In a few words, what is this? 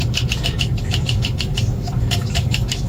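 paintbrush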